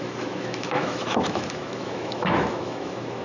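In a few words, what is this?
knock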